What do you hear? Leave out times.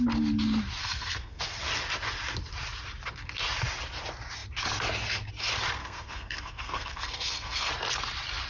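Sheets of paper rustling, sliding and scraping in irregular strokes as they are sorted through by hand.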